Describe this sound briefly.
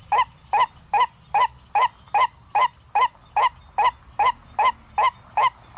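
White-breasted waterhen calling.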